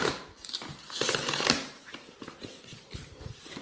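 Rigid cardboard box being opened by hand: two papery scraping slides as the lid comes off, then light scattered taps and clicks as the inner tray is handled.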